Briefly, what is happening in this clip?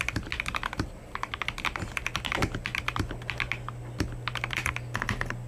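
Typing on a Leaven K620 compact mechanical keyboard fitted with lubed and filmed KTT Wine Red linear switches, PBT Cherry-profile keycaps, a three-layer tape mod and foam dampening.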